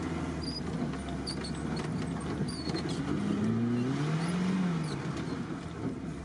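VAZ-2101 Zhiguli engine heard from inside the cabin, pulling hard as the car drives off-road through tall grass. About three seconds in it revs up and falls back, over a steady rushing noise.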